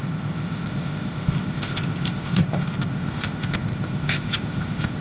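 Small clicks and taps of RC car parts and tools being handled during assembly, with one sharper knock about two and a half seconds in, over a steady low hum.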